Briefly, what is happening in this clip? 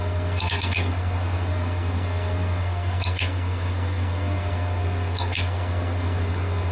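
Computer mouse button clicks in four short groups.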